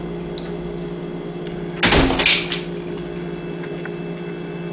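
Cat and puppy play-fighting on a tile floor: a brief, loud scuffling burst under a second long, about one and a half seconds in, as the cat breaks away. A steady electrical hum underneath.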